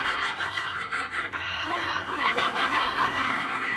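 Two boys laughing hard together, high-pitched and without a break.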